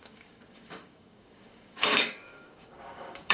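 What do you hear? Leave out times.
A frying pan and spatula knocking, scraping and clinking against a ceramic bowl as stir-fry is served out, in irregular knocks.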